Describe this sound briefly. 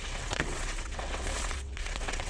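Reformed gym chalk crushed and crumbled by hand into powder: irregular dry crunches and crackles throughout, over a faint steady low hum.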